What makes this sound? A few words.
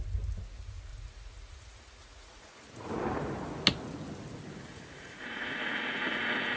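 thunder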